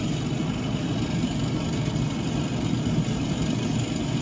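Traeger pellet grill running with its lid open, its draft fan giving a steady low hum.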